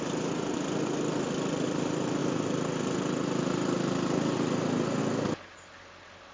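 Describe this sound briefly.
A small engine running steadily at a constant speed.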